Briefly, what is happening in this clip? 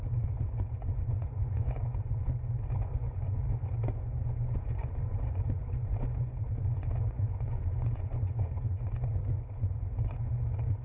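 Wind buffeting a handlebar-mounted camera on a moving bicycle, a steady low rumble, with the hiss of the tyres on the road.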